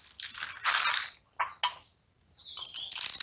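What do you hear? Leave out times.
Fresh spinach leaves and stems being sliced against an upright boti blade.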